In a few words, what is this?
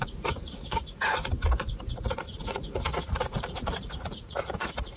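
hand tools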